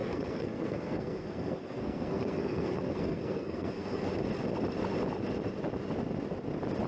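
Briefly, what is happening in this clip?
Heavy wind noise buffeting the microphone of a camera on a moving motorcycle, over the steady running of the motorcycle's engine.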